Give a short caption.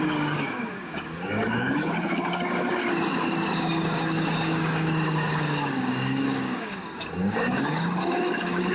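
Caterpillar crawler bulldozer's diesel engine running hard with a steady pitched drone.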